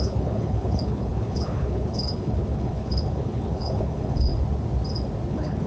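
A cricket chirping faintly and steadily, short high chirps about twice a second.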